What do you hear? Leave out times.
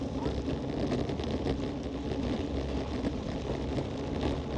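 Road bike tyres running fast over a gravel track, heard through a bike-mounted action camera: a steady rumble with many small clicks and rattles from stones and the bike, and wind on the microphone.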